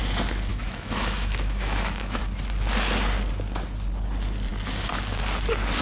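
Foam-covered sponge squeezed again and again in rubber-gloved hands: wet squishing and crackling of popping soap bubbles, rising and falling with each squeeze, over a steady low hum.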